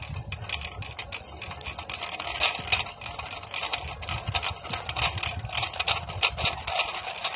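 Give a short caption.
Homemade potato-hauling winch running.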